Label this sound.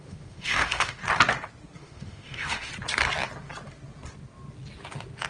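book pages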